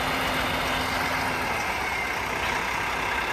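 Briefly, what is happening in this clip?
Truck engine running steadily with a constant hum, the engine of a truck-mounted loader crane at work.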